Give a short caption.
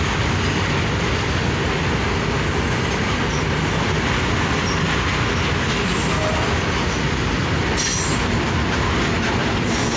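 Goods train's open-top steel box wagons rolling past: a steady noise of steel wheels on rail.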